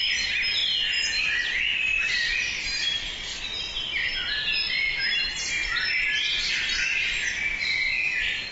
Innstraße, Innsbruck, Österreich - Tropical St. Nikolaus Bird a lot
vogelweide, waltherpark, st. Nikolaus, mariahilf, innsbruck, stadtpotentiale 2017, bird lab, mapping waltherpark realities, kulturverein vogelweide, morgenstimmung vogelgezwitscher, bird birds birds, tropical innsbruck
19 June, 04:44